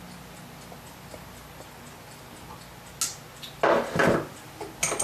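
Pliers and twisted armature wire at a small clamp-on bench vise: faint regular ticking at first, then a sharp click and a short metallic clatter about four seconds in, and a few small clicks near the end, as the pliers are put aside and the wire is taken out of the vise.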